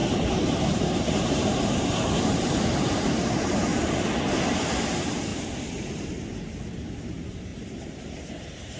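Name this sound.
ocean surf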